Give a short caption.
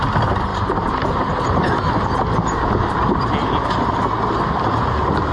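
Team of horses wading through a river pulling an iron-wheeled wagon: water splashing and churning around their legs, with a steady clatter of harness chains and wagon.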